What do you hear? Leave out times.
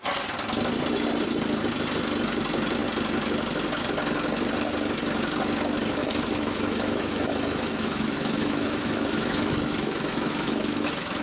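1958 Evinrude Fastwin 18 HP two-cylinder two-stroke outboard motor running.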